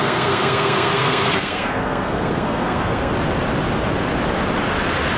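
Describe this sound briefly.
Loud, steady in-flight noise of a Su-34 jet heard inside the cockpit: engine and airflow noise with a steady hum.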